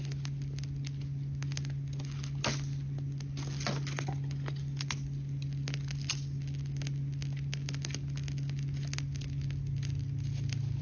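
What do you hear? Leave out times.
Small campfire of dry twigs crackling, with sharp irregular snaps and pops over a steady low hum.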